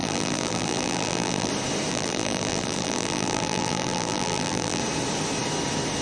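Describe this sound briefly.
Flour mill machinery running: a loud, steady mechanical din with faint steady whining tones over it.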